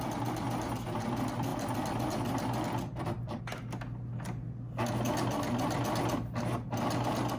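Baby Lock Triumph serger running, stitching along the curved edge of knit fabric with the differential feed set to gather. The machine stops and restarts briefly a few times.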